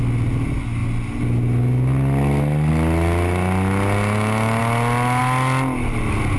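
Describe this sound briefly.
Exhaust of a 2006 Audi A6 3.2 V6 with the mufflers removed and the two catalytic converters and four resonators left in, heard from under the moving car.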